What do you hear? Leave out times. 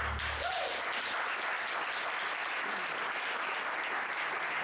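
Audience applauding.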